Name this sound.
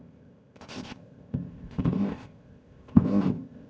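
shovel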